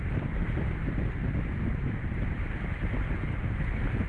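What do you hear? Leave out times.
Steady wind buffeting the microphone over water rushing and splashing past the hulls of a Hobie 16 catamaran under sail.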